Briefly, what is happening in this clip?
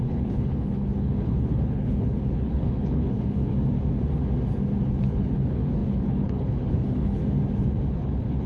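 Steady cabin noise inside an Airbus A320-211 seated by the wing on the approach: the CFM56-5A turbofan and the airflow over the fuselage, a level low rumble with a faint hum that does not change.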